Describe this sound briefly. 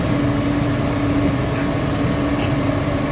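Armoured police vehicle's engine idling steadily: a constant hum with one steady tone over it.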